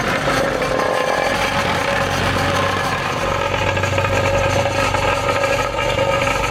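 Weber CR 2 reversible plate compactor's engine running steadily at idle, an even mechanical drone with no load on it.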